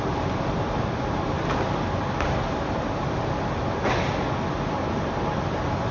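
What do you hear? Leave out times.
Steady room noise of an indoor sports hall, a constant hum and hiss, with a few short, sharp clicks scattered through.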